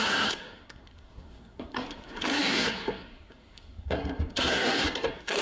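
Compact Milwaukee M12 Fuel cordless impact tool running in about four short bursts, backing out the bolts that hold a truck's fender and fender liner.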